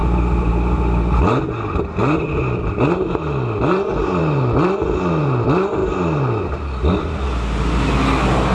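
ECU-tuned twin-turbo V8 heard right at its exhaust tip: idling, then revved in a quick series of about eight throttle blips, each rising and falling in pitch, with sharp cracks among them. It settles back to idle and is blipped again near the end.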